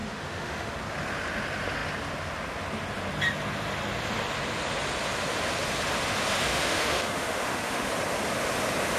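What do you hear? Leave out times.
Steady rushing noise of heavy rain and floodwater on a flooded street, with cars ploughing through deep water and throwing up spray.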